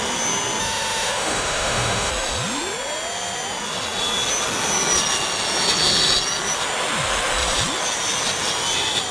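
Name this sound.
circular saw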